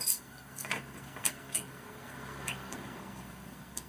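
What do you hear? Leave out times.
Light scattered clicks and taps of a car's plastic cowl air intake grille and its clips as it is worked loose by hand.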